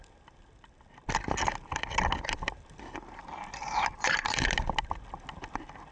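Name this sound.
action camera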